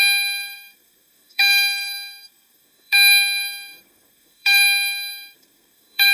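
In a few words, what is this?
crossing bell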